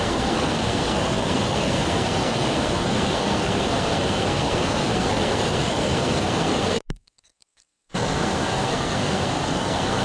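Fast river rapids rushing in a steady, even noise. The sound drops out completely for about a second just past the middle, then returns.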